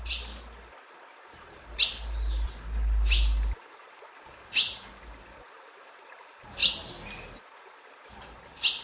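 Female ultramarine grosbeak (azulão) calling: about seven short, sharp chip notes, each falling in pitch, spaced a second or two apart. A low rumble sits under the calls in the first half.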